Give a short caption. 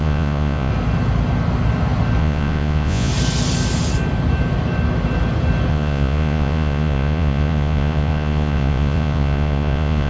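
Metra commuter train standing at the platform, giving a steady low rumble.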